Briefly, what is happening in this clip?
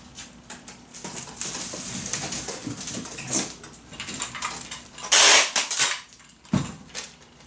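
Packing tape in a handheld tape-gun dispenser.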